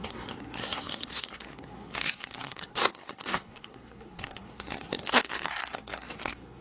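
Foil wrapper of a Bowman Chrome baseball card pack crinkling and crackling in irregular bursts as it is handled and torn open by hand.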